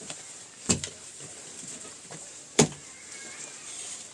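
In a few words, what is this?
pickaxe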